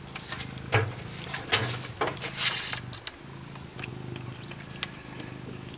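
A cat eating wet food: several short, wet chewing and smacking noises come in a cluster about a second to two and a half seconds in, over a steady low hum.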